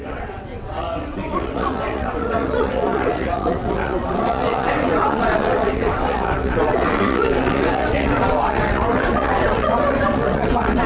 Soundscapes > Urban
A recording at a outdoor cafe.